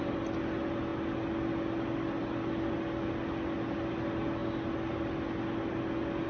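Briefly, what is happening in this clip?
Steady machine hum and whir with a constant mid-pitched tone, unchanging throughout, from running laboratory equipment.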